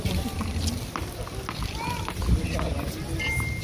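Frontón handball ball being played: a small hard ball is slapped by hand and smacks off the concrete wall and floor. There are four sharp knocks, about half a second apart, each ringing briefly off the walls. A thin steady tone comes in near the end.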